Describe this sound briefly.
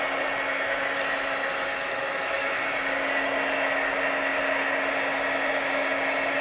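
Handheld electric heat gun running continuously: a steady rush of blown air over a constant motor hum.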